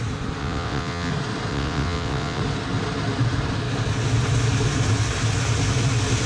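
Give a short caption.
Road traffic on a wet road.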